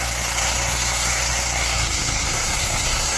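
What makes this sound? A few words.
reciprocating saw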